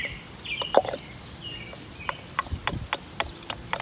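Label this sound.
metal parts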